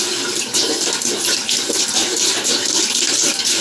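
Bathroom tap running into a sink while water is splashed onto the face by hand, uneven splashes over the steady stream of the tap.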